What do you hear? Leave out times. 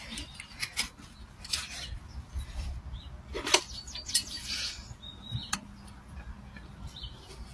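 Hoof knife paring the sole and frog of a horse's hoof.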